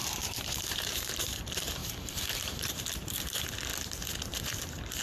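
Clear plastic bag crinkling as it is handled by hand: a continuous run of small crackles and rustles.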